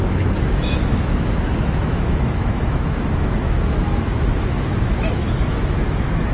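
Steady road traffic from the multi-lane road below: a continuous low rumble of passing cars and vans.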